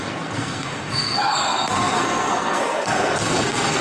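Basketball bouncing on a hardwood gym floor, a few sharp thuds in the second half, with sneakers squeaking briefly on the court.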